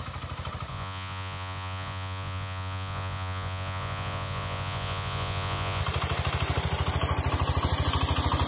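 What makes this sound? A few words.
walk-behind tractor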